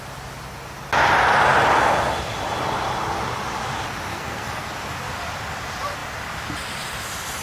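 Outdoor road traffic noise from the adjacent highway, a steady rush of passing vehicles that swells abruptly about half a second in and then eases off slowly.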